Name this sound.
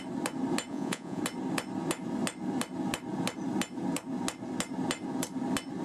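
hammer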